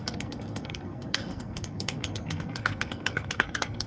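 Amateur beatboxing into cupped hands: a rapid, uneven run of sharp mouth clicks and pops, a few of them with a brief pitched pop.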